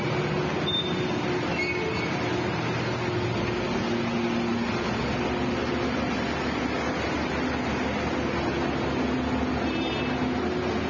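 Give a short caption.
Heavy diesel machinery running steadily inside a construction tunnel: a constant engine drone.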